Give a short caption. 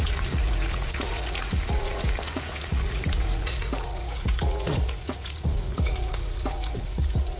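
Two eggs frying in hot melted butter in a nonstick skillet: a steady sizzle with many sharp crackling pops throughout.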